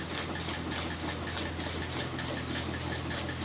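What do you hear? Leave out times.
A cow being milked by hand: quick alternating squirts of milk hitting a steel pail that is part full of milk, in a fast, even rhythm.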